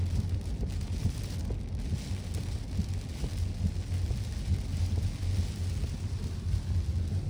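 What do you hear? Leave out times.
Heavy rain beating on a moving car's windshield and body, heard from inside the cabin together with tyre and road noise.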